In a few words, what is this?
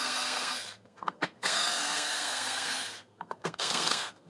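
electric screwdriver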